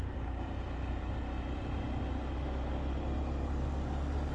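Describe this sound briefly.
A 2023 Honda Monkey's 124 cc single-cylinder engine running under way.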